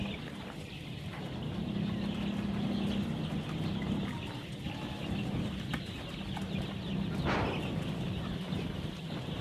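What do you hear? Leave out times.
A large flock of 12-day-old chicks peeping all at once, a dense high continuous chorus. A low steady hum and a few scattered knocks sit underneath.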